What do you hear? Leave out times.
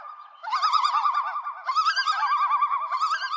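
Common loon giving its yodel call: a rising wail that climbs into a long run of repeated, wavering phrases.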